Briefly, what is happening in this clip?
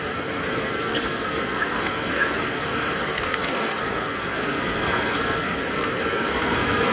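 Steady engine and road noise of a moving vehicle, heard from on board.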